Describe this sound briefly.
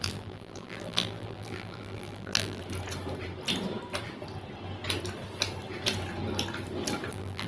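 Close-miked wet chewing and mouth clicks of a person eating by hand, faint.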